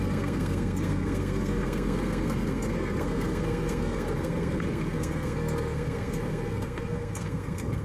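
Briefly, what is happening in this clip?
Safari vehicle's engine running as it drives slowly over rough ground, a steady low hum with frequent small clicks and rattles.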